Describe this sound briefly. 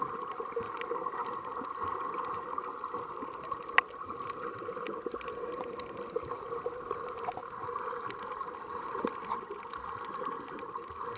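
Underwater ambience picked up by an action camera held below the surface: a steady, muffled wash of water noise full of small crackling clicks, with a few sharper clicks along the way.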